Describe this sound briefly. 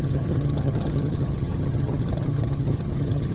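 Motorcycle engine running steadily at cruising speed, a constant low drone under an even rush of wind and road noise.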